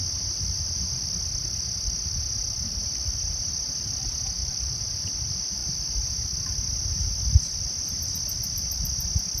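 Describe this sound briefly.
A steady, high-pitched chorus of insects such as crickets.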